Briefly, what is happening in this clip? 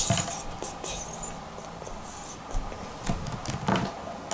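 Small plastic Lego pieces being handled and pressed together by hand: faint rubbing and scraping with a few sharp clicks.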